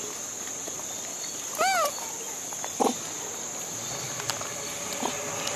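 A macaque gives one short call about one and a half seconds in, its pitch rising then falling. A steady high insect buzz runs underneath, and a few faint knocks come later.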